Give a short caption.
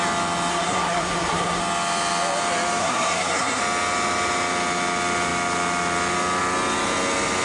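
Small airplane's engine and propeller droning steadily, heard from inside the cabin.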